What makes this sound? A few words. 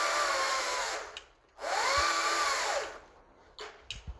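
chainsaw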